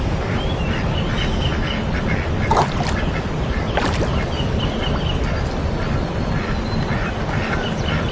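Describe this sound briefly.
Ducks quacking in repeated runs of short calls, with a few brief sharp noises among them, over a steady low background noise.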